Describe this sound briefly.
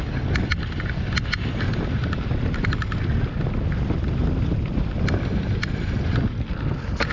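Wind buffeting the microphone as a mountain bike rolls down a rough stony track, with the tyres crunching over loose stones and the bike rattling over the bumps.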